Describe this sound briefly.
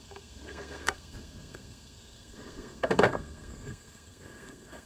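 Handling noise from a removed rubber upper radiator hose being moved and flexed by hand: scattered small clicks and knocks.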